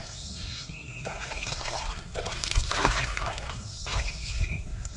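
Fly line being stripped in by hand while a hooked smallmouth bass is played from a kayak: swishes of line and water splashing and lapping against the hull, over a steady low rumble. A short high wavering tone sounds twice, about a second in and again near the end.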